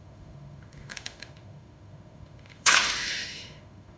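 A few faint plastic clicks about a second in, then a sudden loud clatter that dies away over about a second: a plastic toy helicopter crashing into a plastic toy bulldozer on a tile floor.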